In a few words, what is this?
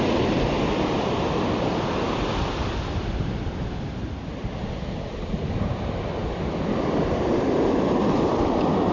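ocean surf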